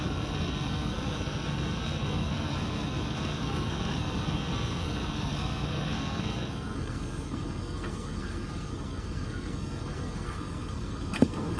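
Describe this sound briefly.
Engine of a hive-moving loader running steadily.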